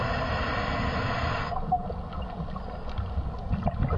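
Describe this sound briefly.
Scuba diver breathing through a regulator, heard underwater.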